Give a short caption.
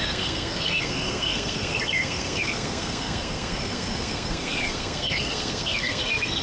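Songbirds chirping, with short rapid calls in scattered clusters, over a steady thin high tone and outdoor background noise.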